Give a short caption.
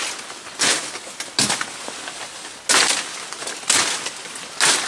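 Twigs and small branches snapping as they are pulled and broken by hand in dense undergrowth.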